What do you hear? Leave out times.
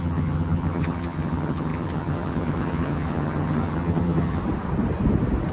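Wind buffeting the microphone outdoors, a low, rumbling noise that rises and falls in gusts.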